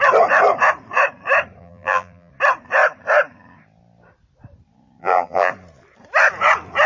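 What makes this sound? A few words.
dog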